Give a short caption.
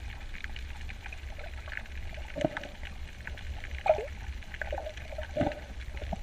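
Water heard from under the surface while snorkelling.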